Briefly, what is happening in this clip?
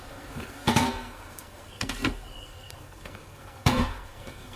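Steel kitchen utensils clinking and clattering.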